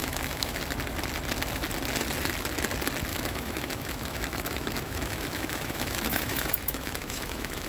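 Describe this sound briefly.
Steady rain pattering, a fine hiss of many small drop ticks.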